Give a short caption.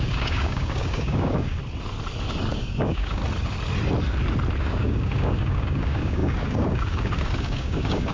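Mountain bike ridden fast down a dirt and rock trail: tyres rolling and chain and frame rattling, with frequent knocks from bumps, over a steady low rumble.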